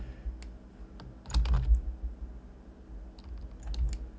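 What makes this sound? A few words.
keyboard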